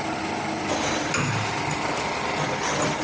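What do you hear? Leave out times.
Injection moulding machine running a bottle-closure mould: a steady machine hum with tones that come and go as the cycle moves on, and several sharp clacks.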